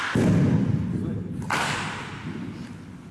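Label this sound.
baseball bat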